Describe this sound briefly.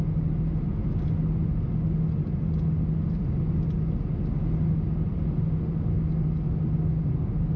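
Steady cabin noise inside an Airbus A320 on the ground: a constant low engine hum over a broad rumble.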